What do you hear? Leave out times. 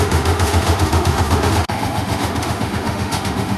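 Two-wheel power tiller's single-cylinder engine running as it tows a loaded trailer, a fast, even beat of firing strokes.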